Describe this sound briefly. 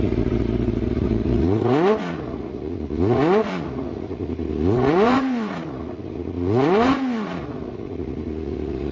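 Kawasaki ZRX400-II inline-four engine breathing through an aftermarket muffler, idling.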